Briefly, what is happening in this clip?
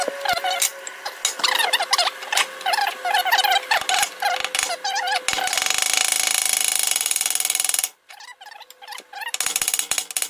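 Ball-peen hammer lightly tapping a new steel bearing race into an Allis-Chalmers D17 front wheel hub: a scatter of small, irregular metal taps.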